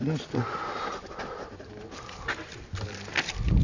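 Voices talking quietly, with a couple of sharp clicks midway and a low rumble on the microphone in the last half second.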